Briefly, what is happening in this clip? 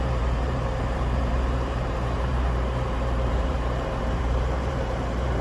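Taiwan Railway DR1000 diesel multiple unit pulling slowly out of a station, its diesel engines running steadily with a low rumble and a steady hum.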